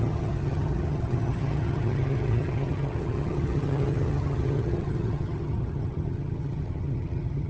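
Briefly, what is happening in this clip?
Cabin noise of a 1969 Dodge Charger cruising at highway speed: a steady loud rumble of engine, exhaust, tyres and wind.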